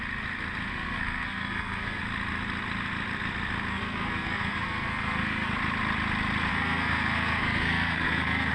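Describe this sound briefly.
Valach VM120 B2-4T four-stroke twin engine of a 40%-scale Bö 209 Monsun model plane running at low throttle as the plane taxis on grass.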